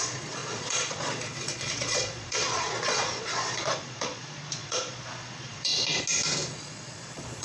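Slotted metal spoon stirring a thin semolina mixture in an aluminium pot, scraping and clinking against the pot in a run of short strokes. Near the end come a few sharper, louder metal clinks.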